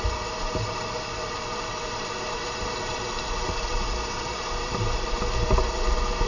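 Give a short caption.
Engines of several cruise ships and their tenders heard underwater: a steady, loud drone of many held tones. Now and then a low thump.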